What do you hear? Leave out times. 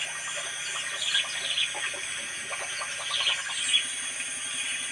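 Outdoor ambience.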